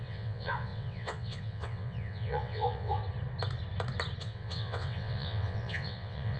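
Birds chirping over and over in short, falling calls, with a steady low rumble underneath and scattered faint clicks.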